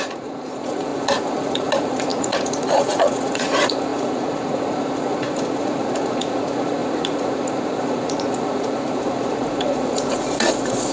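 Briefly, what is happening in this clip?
Chopped garlic sizzling in hot oil in a large dark pan, with a spatula stirring and scraping against the pan in several spells of sharp clicks and taps. A steady hum runs underneath.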